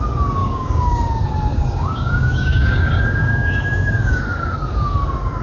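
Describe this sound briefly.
A siren wailing, each cycle rising quickly, holding.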